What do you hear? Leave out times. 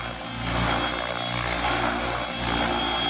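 Align T-Rex 600E electric RC helicopter flying aerobatics: a high, wavering motor-and-gear whine over the swish of the rotor blades, rising and falling in pitch as the pilot throws the helicopter through manoeuvres.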